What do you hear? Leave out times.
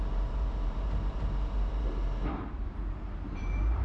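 Forklift engine running steadily while it carries a large sandstone boulder onto a stone saw's bed.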